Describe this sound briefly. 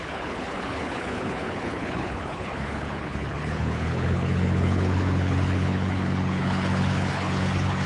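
Boeing 767-300ER's two turbofan engines at takeoff thrust during the takeoff roll.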